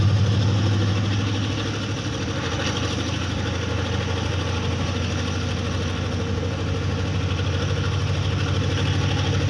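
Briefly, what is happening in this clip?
ZCU-30 (GE U30C) diesel-electric locomotive's engine running with a deep steady hum and a whine that rises in pitch.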